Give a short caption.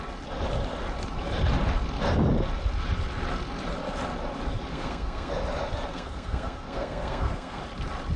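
Wind rushing over the microphone of a moving bicycle rider.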